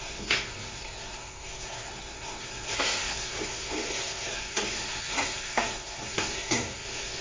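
Chopped tomatoes and onions sizzling in oil in a stainless steel kadai while a steel spatula stirs them. The spatula scrapes and clicks against the pan several times over the steady frying hiss.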